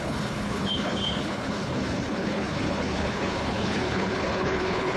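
Road traffic on a multi-lane expressway: a steady rush of tyre and engine noise from passing cars, buses and motorcycles, growing louder near the end as vehicles come close.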